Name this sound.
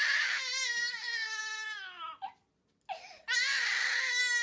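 baby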